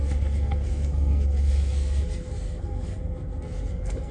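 Low vehicle engine rumble heard inside a semi-truck cab, dropping away about two seconds in, over a faint steady hum and a few light rustles.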